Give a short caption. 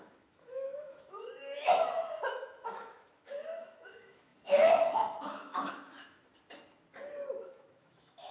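A woman retching and gagging over a toilet bowl.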